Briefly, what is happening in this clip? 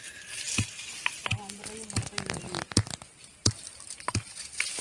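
Pestle pounding rice grains in a small mortar.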